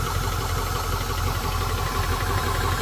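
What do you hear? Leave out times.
VEVOR 4500 psi portable PCP compressor running under load, its piston pumping in a fast, steady chug with its cooling fans whirring at a steady pitch, as it pumps an air tank toward 250 bar.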